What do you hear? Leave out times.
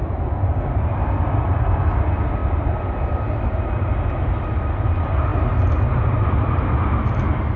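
Boeing 757 jet engines running at low power as the airliner taxis past.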